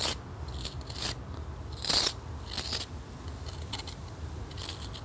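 Small steel pointing trowel scraping fresh mortar into a brick joint in a series of short strokes, the loudest about two seconds in.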